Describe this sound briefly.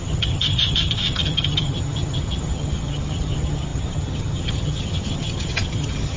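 Small wooden topwater frog lure being worked across a pond's surface, splashing and gurgling as it is pulled.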